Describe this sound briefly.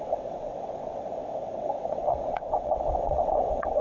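Stream water heard underwater: a steady muffled rush with scattered sharp clicks and ticks.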